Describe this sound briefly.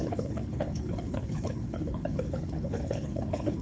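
Steady low rumble of jet airliner cabin noise in flight, from the engines and the air rushing past the fuselage, heard at a window seat. Faint scattered crackles ride on top.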